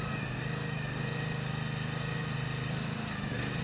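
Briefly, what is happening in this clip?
Small engine of a 1-ton TK10 mini excavator running steadily as the machine travels and slews on its tracks.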